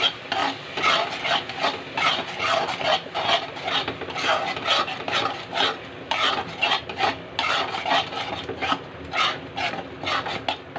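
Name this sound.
spatula stirring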